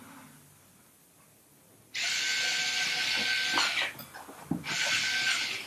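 Small handheld power screwdriver running in three short bursts with a steady motor whine while turning screws in a theater seat. The first burst starts about two seconds in, and the last runs on past the end.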